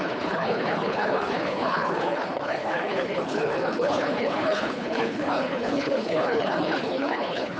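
A crowd of people talking over one another in a large hall: a steady din of overlapping voices with no single speaker standing out.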